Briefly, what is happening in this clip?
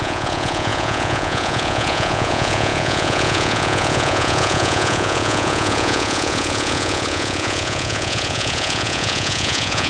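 BR Class 33 diesel locomotive 33053 approaching with a passenger train.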